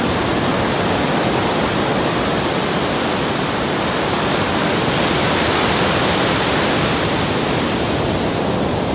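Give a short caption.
Ocean surf breaking offshore and washing up a flat sandy beach: a steady rushing.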